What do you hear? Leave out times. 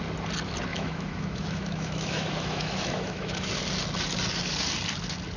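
A steady low hum over surf and wind noise on the microphone, with a few short, sharp rustles and clicks as a plastic bag of gathered sea urchins and shells is handled.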